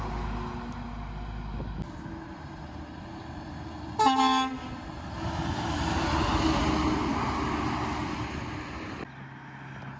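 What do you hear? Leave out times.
Heavy trucks passing close by, each a swelling rush of engine and tyre noise, with air-horn toots.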